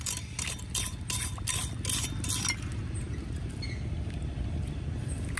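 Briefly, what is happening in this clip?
Shallow muddy stream water splashing and trickling as a small hand hoe and a gloved hand stir through the gravel bed.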